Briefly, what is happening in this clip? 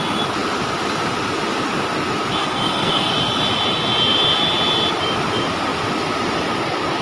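A river in flood rushing and churning as it pours over and through a bridge: a loud, steady rush of water.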